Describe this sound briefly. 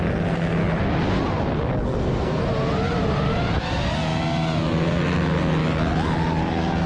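High-revving motor whine from an FPV drone's propeller motors and racing motorcycle engines, its pitch wavering up and down with the throttle over a steady low hum.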